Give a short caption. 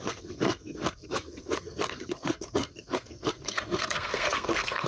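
Close-miked chewing of matcha-dusted powdery ice, a rapid, steady run of crisp crunches.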